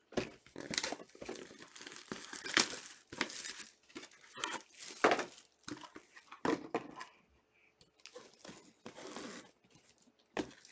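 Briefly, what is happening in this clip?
Trading-card packs torn open by hand: plastic wrappers crinkling and ripping in quick, irregular crackles.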